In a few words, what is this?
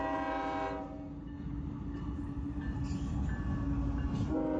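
train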